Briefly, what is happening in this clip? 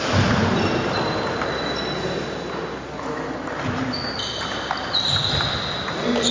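Celluloid-type table tennis ball struck back and forth in rallies, sharp clicks off the bats and the table, some ringing briefly. The hall echoes, and people talk in the background.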